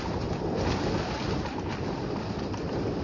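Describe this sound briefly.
Mountain bike tyres rolling fast over a trail carpeted in dead leaves, a steady rushing noise with a strong low rumble, heard through a helmet-mounted camera.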